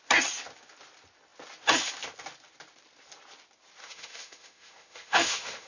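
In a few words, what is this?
punching bag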